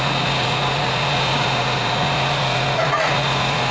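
Steady hum of a kitchen range hood fan, with a few fixed tones above it. About three seconds in comes a brief, sharp clatter.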